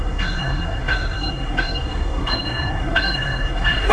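Railroad grade-crossing bell ringing about once every 0.7 s over the low rumble of a passing freight train. Near the end comes a short, loud blast with several tones at once, the loudest sound here.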